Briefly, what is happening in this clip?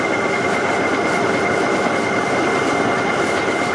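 Metal-turning lathe running, spinning a stepped cone pulley in its chuck: a steady mechanical din with a constant high whine.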